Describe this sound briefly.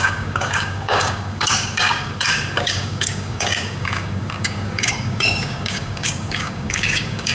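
Metal fork stirring dry flour and cornstarch on a ceramic plate.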